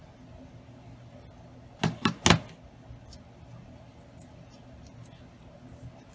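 Three quick hard knocks in a row, about one and a half seconds in, as a hot glue gun is set down on a plastic cutting mat, over a faint steady hum.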